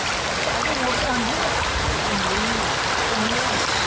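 Steady rush of muddy floodwater from an overflowing river running across a road and fields, with faint voices talking in the background.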